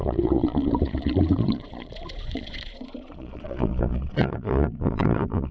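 Underwater sound picked up by a diver's camera: low water rumble, then a run of sharp clicks from about four seconds in.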